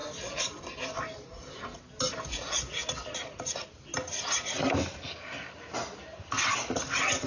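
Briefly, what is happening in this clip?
A doll fork stirring slime in a small stainless-steel pot, with irregular clinks and scrapes of the fork against the metal sides and bottom.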